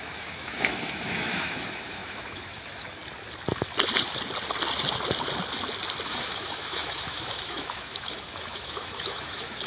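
Fast, muddy river water rushing along an eroding earth bank, a steady rushing noise, with a few sharp clicks about three and a half seconds in.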